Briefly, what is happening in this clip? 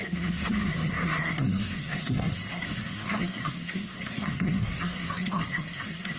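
Water splashing and rushing along an outrigger canoe's hull and float while the crew paddles.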